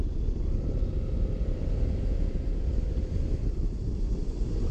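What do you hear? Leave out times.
BMW F650 GS Twin's parallel-twin engine running under way, with its note rising and falling several times as it accelerates and eases off, under a heavy low rumble.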